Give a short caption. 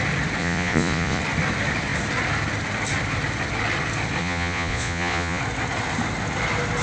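Engine of a portable drum concrete mixer running steadily.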